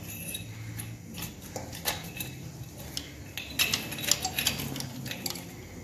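Light metallic clinks and chain rattles as an aluminium motorcycle cylinder is slid onto its studs with the cam chain running through it. The clicks come scattered, busiest a little past the middle.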